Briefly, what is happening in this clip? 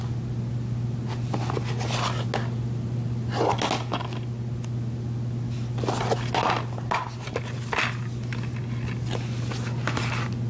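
Plastic DVD cases being handled on a wooden floor: irregular clacks and short rustles as cases are picked up, flipped over and set down.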